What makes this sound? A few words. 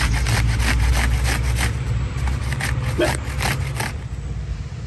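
grater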